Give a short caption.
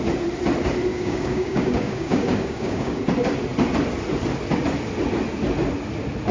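Meitetsu 1200 series electric train pulling out of a station: wheels clatter over the rail joints while the motors whine.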